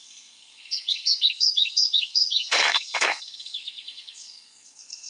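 Birds twittering: a run of short, high chirps, several a second, starting about half a second in and fading near the end. Two short swishes come around the middle.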